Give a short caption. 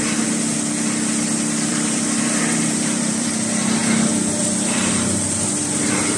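Plastic film crusher and its blower running.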